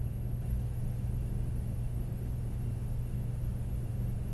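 Steady low background hum, even throughout, with nothing else standing out.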